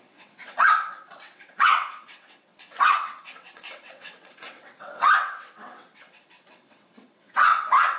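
A puppy barking: six sharp single barks at uneven intervals, the last two close together.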